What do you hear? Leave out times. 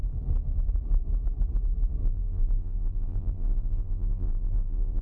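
A car driving, heard through a dash camera's microphone: a steady low rumble of engine and road noise, with many small crackling clicks.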